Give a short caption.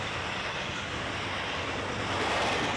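CN double-stack intermodal freight train at about 49 mph.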